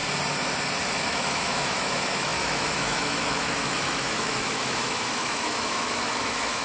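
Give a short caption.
Engine of a pickup truck fitted with an auxiliary-powered track unit, running steadily under load as it drives through shallow water and mud, over a constant rushing noise.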